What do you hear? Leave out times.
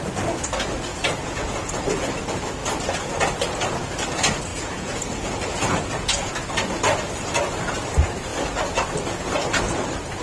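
Close-up eating sounds of a person eating rice and fried fish by hand: chewing and wet mouth smacks, with fingers working rice on a steel plate, as a string of irregular soft clicks.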